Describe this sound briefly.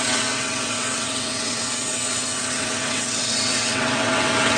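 Belt grinder running steadily as a rusty steel knife blade is held against the abrasive belt: a steady motor hum under the hiss of the belt grinding the metal.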